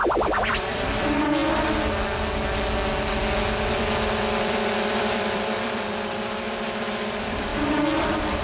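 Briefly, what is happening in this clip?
Quadcopter drone propellers buzzing steadily, with brief swells in loudness a few times as it moves past.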